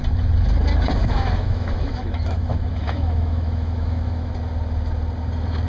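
Toyota Tacoma pickup's engine running at low revs as the truck crawls up onto a large boulder, a little louder for the first second or so and then steady.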